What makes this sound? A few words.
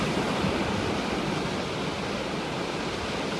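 ocean waves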